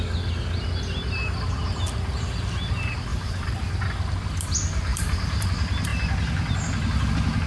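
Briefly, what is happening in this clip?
Birds chirping in short falling calls over a steady low rumble. A few sharp clicks stand out.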